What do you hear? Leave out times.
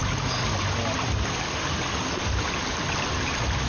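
River water flowing and rippling steadily over shallows. A constant high-pitched hiss runs over it.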